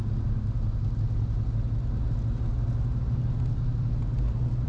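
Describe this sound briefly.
Steady low rumble of a car driving on a wet road in the rain, heard from inside the cabin: engine and tyre noise with a faint hiss.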